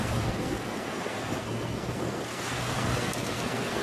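Wind on the microphone and choppy sea, with the steady drone of fast-moving police boat engines that fades briefly in the middle.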